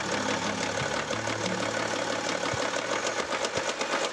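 BMW X5 E70 30d's M57 3.0-litre straight-six diesel idling with a rapid, loud metallic knocking. The mechanic suspects damaged crankshaft bearings letting the connecting rods hammer the crank.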